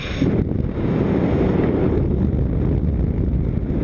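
Wind buffeting the microphone of a paraglider pilot's camera in flight, a low, steady rush that grows louder about half a second in.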